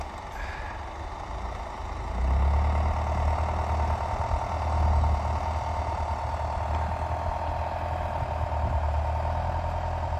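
Engines of a Tucker Sno-Cat and a stuck Jeep working under load while the Sno-Cat tows the Jeep out of deep snow on a strap. A deep, steady engine note comes up sharply about two seconds in and holds, with a steady mid-pitched whine running over it.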